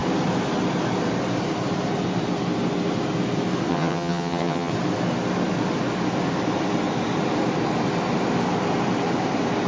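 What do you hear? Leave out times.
Cessna 172SP's four-cylinder Lycoming IO-360 engine and two-bladed propeller running steadily in flight, heard inside the cabin as a loud, even drone with a low hum under rushing air.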